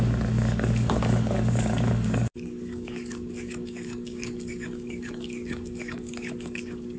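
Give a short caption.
A cat chewing and tearing blades of cat grass: a faint, irregular run of small crunching clicks over a steady low hum.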